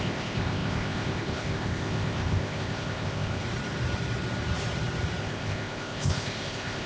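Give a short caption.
Spray-drying plant machinery running with a steady low hum and a thin steady high tone, broken by a few short hissing bursts.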